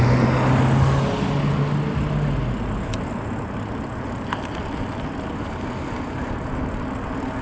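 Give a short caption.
Wind and road noise on a chest-mounted action camera while riding a bike along a street.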